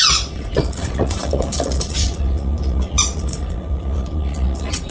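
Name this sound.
squeaky toy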